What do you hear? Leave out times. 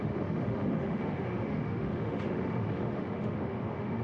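Steady running noise of a JR West 223 series 1000 electric multiple unit heard from inside its motor car: wheels rumbling on the rails at speed, with scattered clicks from rail joints.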